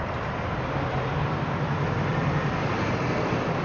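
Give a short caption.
Steady road traffic: engines and tyres of passing cars and trucks, with a low engine hum underneath.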